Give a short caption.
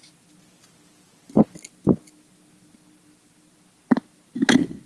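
Hands handling a small plastic prize toy right at the microphone.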